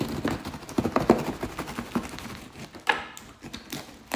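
Utility knife cutting into a cardboard parcel wrapped in packing tape. Irregular scraping and crackling, with sharp knocks of the box being handled.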